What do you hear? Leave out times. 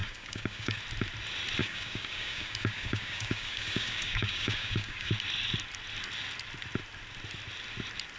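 Skis running through snow.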